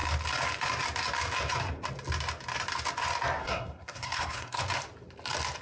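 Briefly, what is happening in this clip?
Metal slotted spatula scraping and prying crisp tahdig, the fried rice crust, off the bottom of a steel pot.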